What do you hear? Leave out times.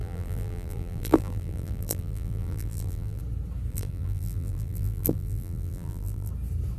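Small clicks and rustles of hands joining and taping electrical wires with electrical tape.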